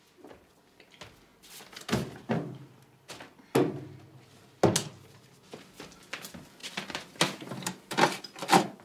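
Kitchen clatter: a run of knocks, clicks and bumps of things being handled. They come more thickly through the middle and later part.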